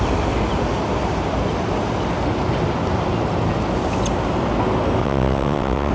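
Steady outdoor rumble and hiss, with wind buffeting the microphone.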